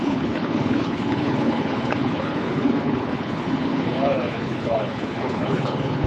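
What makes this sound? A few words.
voices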